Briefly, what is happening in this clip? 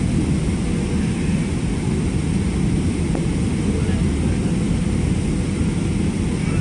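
Steady low roar of a Boeing 777-300ER's GE90 engines and rushing airflow, heard inside the passenger cabin on final approach.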